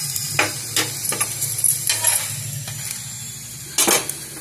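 Steel spoon clicking and scraping against a tawa as a paratha is pressed on it: a scatter of sharp clicks, then a louder double click about four seconds in. A faint sizzle of the paratha frying and a low steady hum sit underneath.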